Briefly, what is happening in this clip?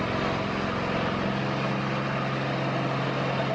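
Coconut-husk coir fibre processing machines running: a steady electric-motor hum with several held tones under a dense mechanical rattle.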